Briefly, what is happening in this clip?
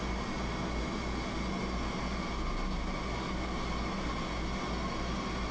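Steady machine running noise: a low hum with a few constant whining tones above it, as of a motor or fan running without a break.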